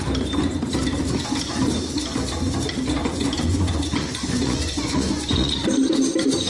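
A large group playing small hand percussion together, shakers and hand drums, in a dense, continuous rustling and clattering texture. It grows louder about five and a half seconds in.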